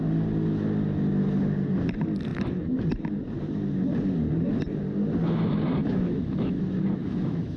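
Yamaha jet ski engine running at speed, its pitch dipping and rising a few times around the middle as the craft crosses the wake, with water rushing past, wind on the microphone and several sharp knocks of the hull hitting the waves.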